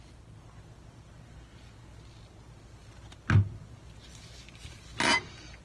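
A metal spoon clinking twice, two sharp knocks a bit under two seconds apart, as it is knocked against the plastic mixing bowl and laid down. Otherwise near silence.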